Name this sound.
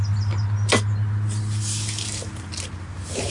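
camp table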